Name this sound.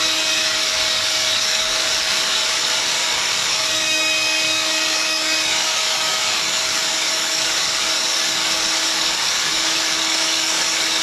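router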